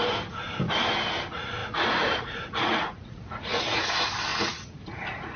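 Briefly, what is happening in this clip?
A person slurping instant noodles and chewing close to the microphone. It comes as a run of short, noisy slurps.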